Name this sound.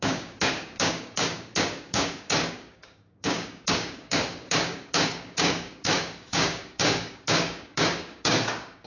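hammer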